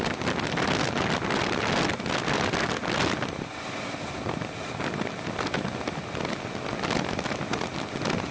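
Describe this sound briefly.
Motorcycle running at riding speed with wind noise on the microphone.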